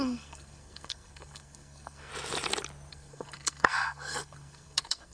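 Person eating snake soup with the fingers: chewing and mouth sounds with a few small clicks. It opens with a loud, short call that rises and then falls in pitch.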